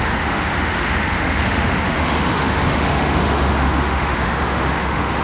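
Steady rushing roar of distant airliner jet engines on approach, mixed with deep wind rumble on the microphone, swelling a little around the middle.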